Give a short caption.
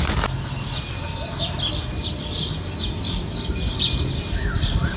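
Small birds chirping rapidly and repeatedly.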